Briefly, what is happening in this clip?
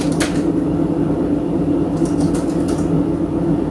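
Laptop keyboard typing.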